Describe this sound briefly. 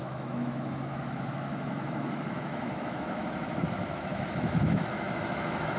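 Road traffic with a heavy truck's diesel engine running, growing gradually louder as it draws near.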